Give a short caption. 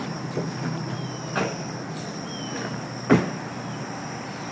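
A mass of crickets chirping in one steady high-pitched chirr.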